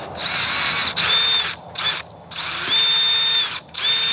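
DeWalt cordless drill boring a 9/64-inch bit into a steel pipe post in short trigger pulls: about five bursts of motor whine, each spinning up and dropping off, the longest about a second near the middle.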